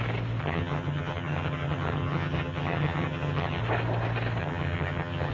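Burning moorland vegetation crackling irregularly over a steady low hum.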